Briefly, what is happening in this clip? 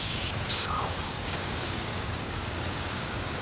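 Insects trilling steadily on one high, even tone.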